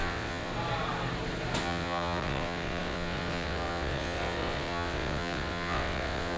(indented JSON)
{
  "title": "十甲旺市場, East Dist., Taichung City - Walking in the market",
  "date": "2017-03-22 09:12:00",
  "description": "Walking through the market",
  "latitude": "24.15",
  "longitude": "120.70",
  "altitude": "94",
  "timezone": "Asia/Taipei"
}